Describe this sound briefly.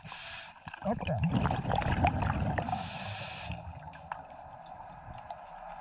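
Underwater scuba sounds.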